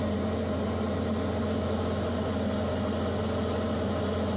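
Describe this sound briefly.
Diamond DA40's four-cylinder Lycoming IO-360 engine and propeller droning steadily on final approach, heard from inside the cockpit.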